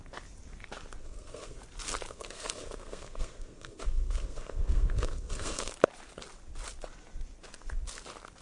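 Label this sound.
footsteps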